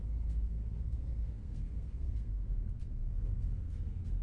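Steady low rumble of a car driving on a paved road, engine and tyre noise heard from inside the moving vehicle.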